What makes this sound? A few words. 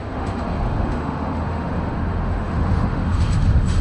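bicycle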